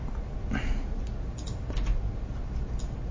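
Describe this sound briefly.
Computer mouse clicking: several faint, scattered clicks, a few coming in quick succession.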